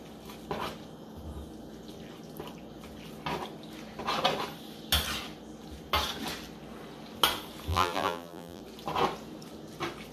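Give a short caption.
Metal ladle clinking and scraping against a metal wok while stirring noodles in broth.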